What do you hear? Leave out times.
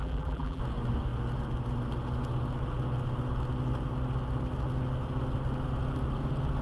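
Steady road noise heard from inside a car driving on a wet highway in rain: a low drone with the hiss of tyres on wet pavement and a faint steady tone.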